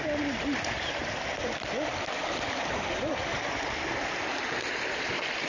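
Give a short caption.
A small woodland brook running, a steady soft rush of water, with a few faint clicks over it.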